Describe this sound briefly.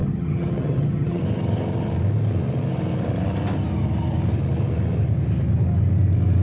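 Big engines of lifted mud trucks running.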